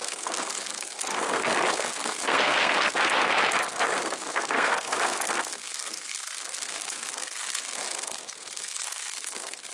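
Old asphalt shingles being scraped and torn off a roof deck: a rough tearing and crunching that swells to its loudest about two and a half seconds in, then falls back to scattered scraping and a few faint knocks.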